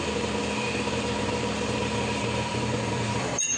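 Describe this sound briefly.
Wood lathe running steadily with a motor hum while a small lacewood whistle spins in its chuck.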